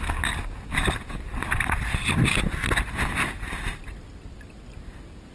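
Kayak paddle strokes splashing and dripping close by, a run of irregular splashes for about four seconds, then much quieter.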